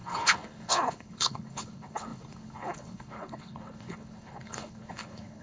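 Newborn whippet puppies nursing: small squeaks and whimpers, several falling in pitch, mixed with wet suckling clicks and smacks. The loudest squeaks and clicks come about half a second and half a second in.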